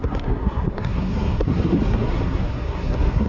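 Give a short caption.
Mountain bike rolling fast down a dirt singletrack: wind rushing over the microphone, with tyre noise on the dirt and short knocks and rattles from the bike over bumps.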